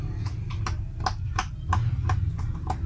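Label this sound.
pop-it toy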